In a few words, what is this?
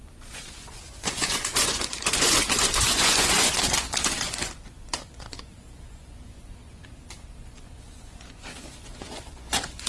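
paper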